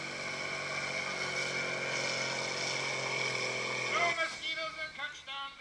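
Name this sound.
tractor engine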